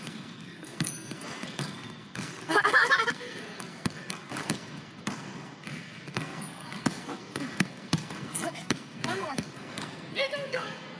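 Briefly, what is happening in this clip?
A basketball bouncing on a hardwood gym floor in sharp, repeated strikes.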